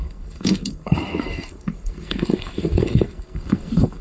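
Irregular close knocks, clicks and rustling from handling a freshly landed trout and the lure hooked in it, with a brief squeak about a second in.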